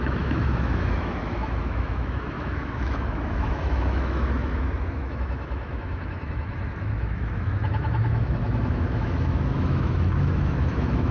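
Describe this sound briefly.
City street traffic.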